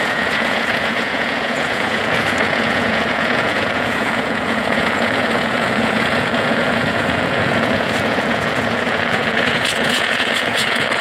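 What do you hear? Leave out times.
Electric unicycle being ridden over packed snow.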